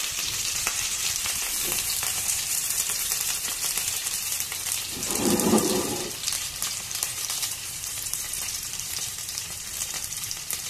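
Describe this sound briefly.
Chicken shashlik skewers of chicken, onion and capsicum frying in shallow oil in a pan: a steady crackling sizzle.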